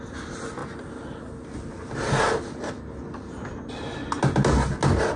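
Handling noise on a desk: a brief sliding rustle about halfway through, then a quick cluster of sharp knocks and clicks near the end as a tablet monitor and its cardboard box are moved about.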